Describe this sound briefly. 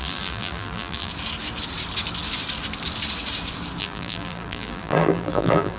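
Salt shaken from a shaker onto cubed potatoes and eggplant on a parchment-lined baking tray.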